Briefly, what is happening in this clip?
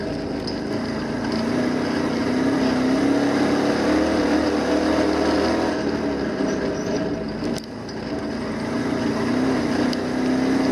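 Dirt late model race car's V8 engine heard from inside the cockpit at full racing speed.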